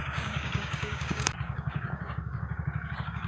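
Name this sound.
engine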